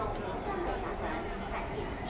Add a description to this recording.
from Chiang Kai-shek Memorial Hall Station to Ximen Station, Binaural recordings, Sony PCM D50 + Soundman OKM II